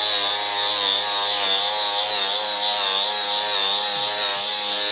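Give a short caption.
Cordless angle grinder running with a homemade disc of compressed toilet paper, grinding a soft paste; the motor's whine wavers in pitch as the disc is pressed into the work.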